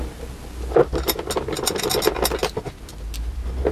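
Hand ratchet with a 6 mm socket clicking as it runs down plastic screws into a motocross bike's plastic subframe parts. One sharp click about a second in, then a quick run of light clicks lasting about two seconds.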